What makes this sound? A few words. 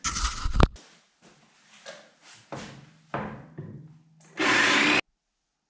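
jigsaw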